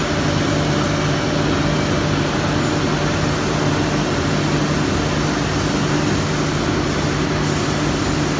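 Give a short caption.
Steady hum and rumble of a continuous foam production line's machinery and conveyor, with a low held drone.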